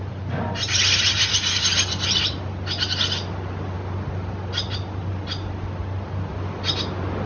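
Young barn swallows calling: a loud burst of high, rapid twittering chatter starting about half a second in and lasting nearly two seconds, a shorter burst right after, then a few single short calls.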